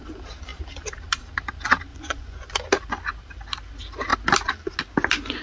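Light clicks and taps of a plastic trail camera's casing being handled, scattered irregularly, with a few sharper clicks near the end.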